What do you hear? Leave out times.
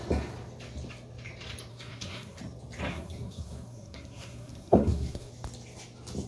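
Chihuahua puppies scuffling and playing on a tile floor: scattered light taps and knocks from their movement.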